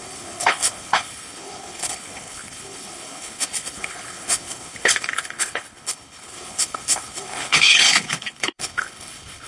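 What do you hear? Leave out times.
Glass bowls and a spoon clinking and tapping on a table during cooking.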